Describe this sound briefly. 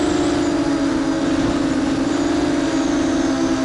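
Onboard sound of a small FPV racing quadcopter's four brushless motors (Babybeast v2) spinning 6-inch propellers.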